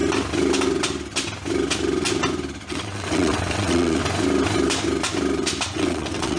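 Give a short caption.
Kawasaki four-wheeler's four-stroke engine running on its first start after a home top-end rebuild, with the valves ground by hand. It runs unevenly.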